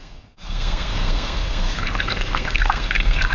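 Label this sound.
creek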